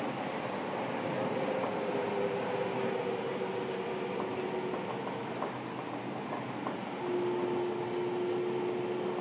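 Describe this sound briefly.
Running noise inside a Fukuoka City Subway 1000N series car on the move: a steady rumble of wheels on rail.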